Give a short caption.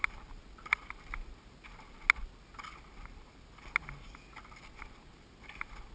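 Skis scraping over firm, tracked spring snow in a quick run of short bursts, with a few sharp clicks, heard from a camera carried by the skier, with a low wind rumble on the microphone.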